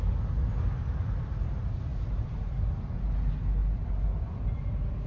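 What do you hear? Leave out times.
Deep, steady engine-like rumble of a sci-fi spaceship ambience soundscape, with a few faint clicks and thin tones over it.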